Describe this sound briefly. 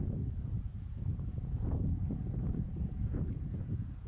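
Wind buffeting the microphone: a steady low rumble with gusty rises and falls.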